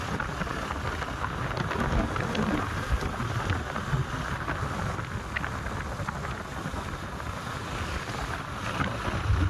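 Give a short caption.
Wind rushing over the microphone on a moving motorbike, with road noise and scattered clicks.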